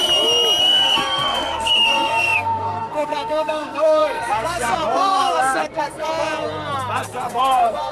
Barra, Salvador - Bahia, Brazil - Marijuana March 3
A peaceful legalise marijuana march in Salvador, Brazil.
1 June 2014, ~17:00